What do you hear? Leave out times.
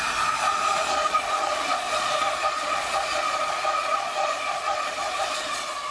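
Munich S-Bahn class 423 electric multiple unit approaching and passing close by.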